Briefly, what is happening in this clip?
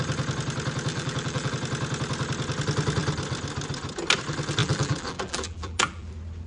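A JUKI LU-2860-7 industrial double-needle walking-foot lockstitch machine sewing through heavy layered denim in bursts of rapid stitching.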